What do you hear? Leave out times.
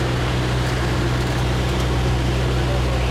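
Cabin noise of a single-engine light aircraft in flight: the steady drone of its piston engine and propeller, with a wash of airflow noise over it.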